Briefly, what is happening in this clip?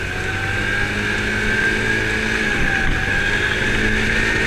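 Kymco Agility 50cc scooter's single-cylinder engine running on the move, its pitch rising and falling as the throttle is opened and closed.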